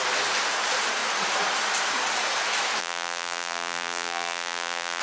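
A steady, even hiss like rain falling, with no singing or playing.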